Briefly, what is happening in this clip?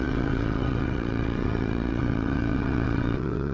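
Arctic Cat Alterra ATV engine running steadily at low speed on a snowy trail.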